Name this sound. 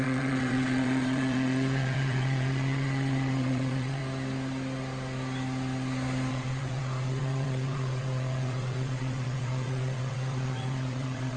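hum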